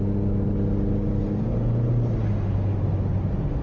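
Chrysler PT Cruiser GT's turbocharged four-cylinder engine and road noise heard from inside the cabin while accelerating at highway speed: a steady drone.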